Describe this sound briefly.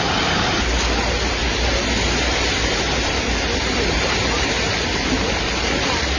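Floodwater rushing steadily through the breach of a burst reservoir embankment.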